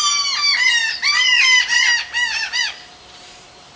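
A gull calling overhead: a rapid series of loud, squawking calls that come faster and faster, then stop about three seconds in.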